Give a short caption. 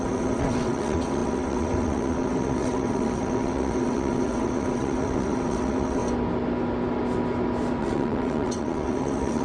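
Food being stir-fried in a pan, a spatula scraping and stirring over a steady sizzle and hum, with a few sharp clicks of utensil on pan.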